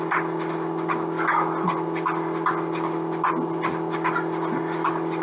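Soft, irregular footfalls of a person jogging and hopping in place on an exercise mat, roughly one or two a second, over a steady electrical hum.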